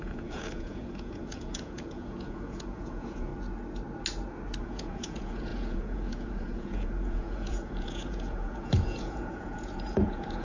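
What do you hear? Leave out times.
Shimano Twin Power 4000 FS spinning reel being handled and worked by hand: a faint, fine mechanical ticking and scraping, with about five sharp clicks scattered through it.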